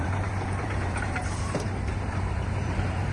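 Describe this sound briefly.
Heavy diesel engines of a bulldozer and dump trucks running continuously, with the engine note shifting up and down a few times.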